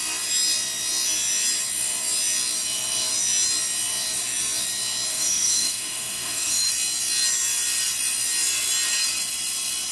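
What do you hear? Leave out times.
Cabinet table saw running steadily as its blade cuts lengthwise through a 15-inch Cobra 1.62 rubber snowmobile track. The cut makes a continuous high hissing rasp over the saw's motor hum.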